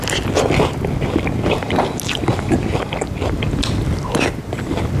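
A person biting and chewing bread soaked in seafood stew, heard close up: a run of soft crunches and wet mouth clicks, with one sharper click about four seconds in.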